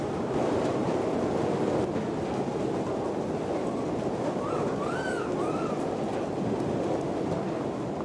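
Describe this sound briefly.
Pulpwood logs tumbling and knocking inside a rotating drum debarker, a loud, steady rumbling clatter of wood against wood and steel.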